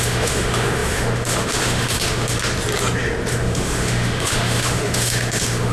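Foil-wrapped Donruss Optic football card packs and their cardboard hobby box being handled as the stack of packs is lifted out: scattered light rustles and clicks, with one sharper knock near the end, over a steady low hum.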